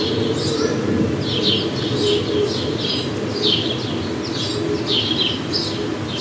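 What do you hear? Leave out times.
Bullock's orioles calling.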